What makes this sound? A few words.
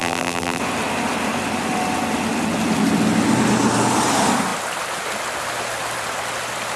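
electric train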